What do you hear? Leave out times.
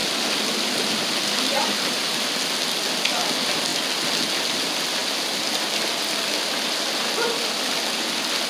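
Hail and heavy rain pouring down onto asphalt, a steady dense hiss with a few sharper ticks of hailstones striking.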